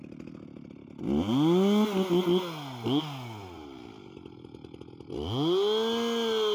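Stihl MS 361 single-cylinder two-stroke chainsaw catching on a pull of the starter cord and idling, then revved up and down a few times. It rises again and is held at a steady full throttle as the bar goes to the log, its chain blunted from cutting into dirt.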